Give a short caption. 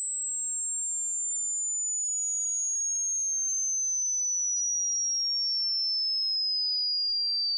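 Pure sine test tone for a high-frequency hearing test, starting very high and sliding slowly and steadily down in pitch from about 13,000 Hz to 4,000 Hz.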